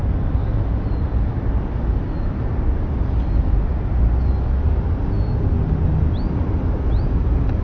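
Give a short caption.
Steady low outdoor rumble of wind and distant traffic.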